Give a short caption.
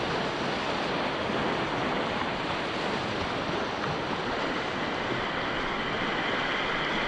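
Whitewater rapids rushing in a steady, loud wash of noise.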